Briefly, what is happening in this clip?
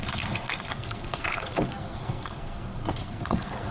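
Boiled crayfish shells being cracked and peeled by hand, a quick irregular series of crunching snaps and cracks.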